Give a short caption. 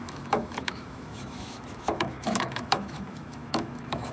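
Plastic windshield air-cowl grille being handled and pressed into place, giving scattered sharp clicks and knocks of plastic, over a steady low hum.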